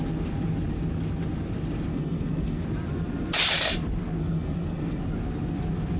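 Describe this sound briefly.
Steady low rumble of a car driving, heard from inside the cabin.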